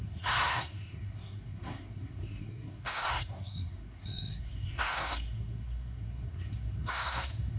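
Young owl giving short raspy, hiss-like calls, four of them about two seconds apart.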